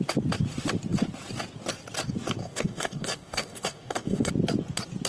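A large knife blade chopping into hard, dry soil in quick repeated strikes, about four or five a second, each a short crisp knock.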